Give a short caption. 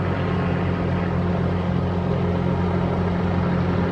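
Piper PA-23-250 Aztec's twin piston engines at takeoff power as it rolls and climbs away, the pitch falling as it passes.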